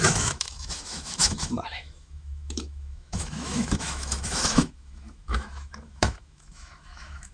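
Packing tape on a cardboard box being cut with a knife and ripped off in several tearing strips, the longest around the middle. Two sharp knocks of cardboard being handled follow near the end.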